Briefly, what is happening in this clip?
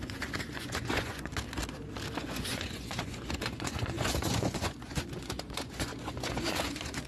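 Paper and a card being handled on a counter: irregular, faint rustling and crinkling with small clicks.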